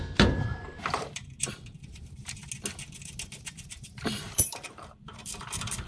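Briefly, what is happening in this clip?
Tightening the sway bar end link on an RV's rear suspension. There are scattered metal clicks and clinks of a hand wrench.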